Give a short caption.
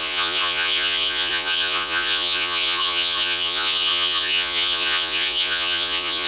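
Aquarium water trickling and splashing: a steady, hissy patter with small drips throughout.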